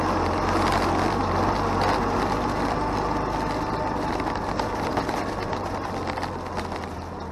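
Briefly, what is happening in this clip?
An old Dodge truck's engine and drivetrain running as it drives along, with a steady low engine note and a whine that rises and falls with speed. The sound changes abruptly at a few points where the recording switches between cameras.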